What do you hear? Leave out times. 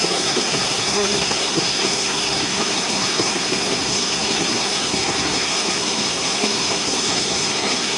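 Lathe turning a 1.4301 (304) stainless steel pipe, the carbide tool cutting along its outside.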